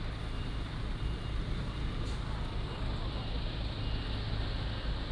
Zhongshan Rd., Donggang Township - Next to the bus stop
Next to the bus stop